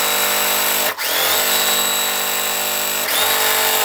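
Electric sewing machine stitching a seam at a steady speed, its motor whine stopping for a moment about a second in, starting up again, and running a little louder again near the end.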